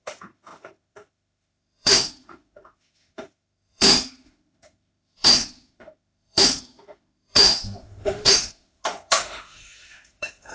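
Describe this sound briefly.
Panel beating on a crash-bent steel car body.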